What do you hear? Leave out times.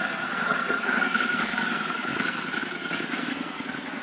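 Custom Harley-Davidson V-twin motorcycle engines. The first part has a bike running and revving.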